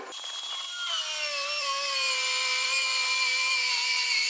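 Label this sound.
power drill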